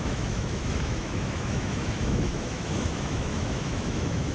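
Whitewater rapids rushing around a kayak: a loud, steady roar of churning river water, with wind noise on the microphone.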